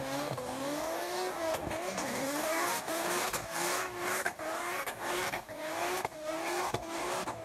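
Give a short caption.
A turbocharged 2JZ straight-six engine held high in the revs through a smoky burnout, tyres squealing.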